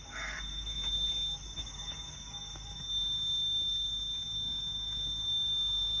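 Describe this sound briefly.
Steady insect drone: one continuous high-pitched tone with a thinner hiss above it, unchanging throughout.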